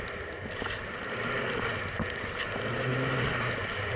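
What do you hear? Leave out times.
Snowboard sliding and carving over snow.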